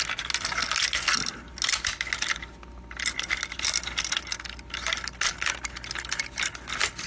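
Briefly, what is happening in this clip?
Hard plastic parts of a Transformers Titans Return Six Shot action figure clicking and clattering as they are handled and shifted, in bursts of rapid small clicks with short pauses.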